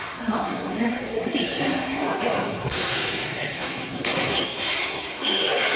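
Badminton rackets striking a shuttlecock: two sharp hits, about three seconds in and again just over a second later, echoing in a large hall over steady talk.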